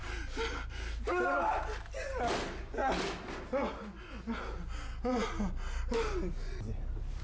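A man gasping and groaning in pain: a string of strained, breathy cries with short pauses between them, over a steady low hum.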